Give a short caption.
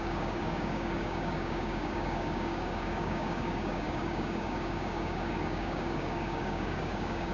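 An engine running steadily under a loud, even rushing noise.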